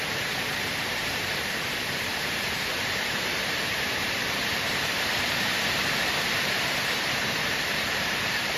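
Heavy rain pouring down steadily, an even, unbroken hiss of a downpour.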